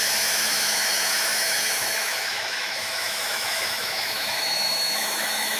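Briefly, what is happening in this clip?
Hair dryer running steadily, an even rush of air with a high, steady motor whine.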